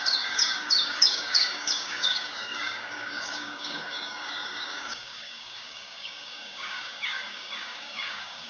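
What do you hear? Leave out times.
Graphite pencil hatching on sketchbook paper.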